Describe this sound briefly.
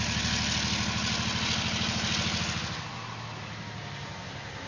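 Diesel train sounds.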